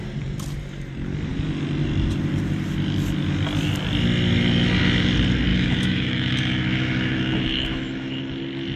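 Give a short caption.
An engine running steadily, with scattered knocks and taps of masonry work.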